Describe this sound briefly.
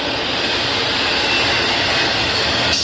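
Double-stack intermodal freight train rolling past close by: loud, steady rumble and rattle of the loaded well cars' wheels on the rails.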